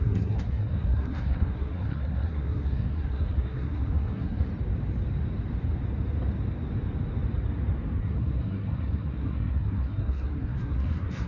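Steady low outdoor rumble with no distinct events, a little unsteady in loudness.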